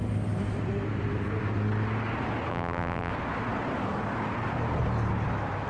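Road traffic: a vehicle engine hums steadily while a car passes by, its tyre noise swelling and then fading in the middle.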